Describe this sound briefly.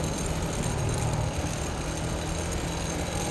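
Motor scooter riding in traffic, its small engine running steadily with road noise, the sound swelling several times as it speeds up and easing off between.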